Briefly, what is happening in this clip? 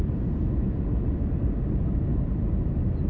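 Steady cabin noise inside an Airbus A320-200 in flight.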